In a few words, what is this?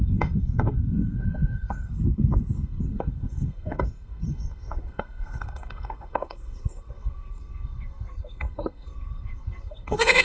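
bleat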